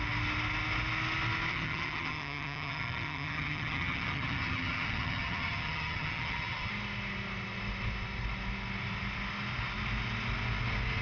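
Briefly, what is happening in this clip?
Honda CBR600 inline-four engine revving on track.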